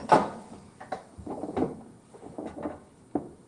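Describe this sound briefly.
A string of separate knocks and clicks from a screwdriver and the door of a Frigidaire dishwasher as the door's screws are tightened and the door panel is handled.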